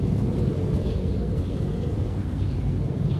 Fanshucuo, Shuilin Township - Distant fighter sound
Small village, the sound of birds, Distant fighter sound
Zoom H2n MS +XY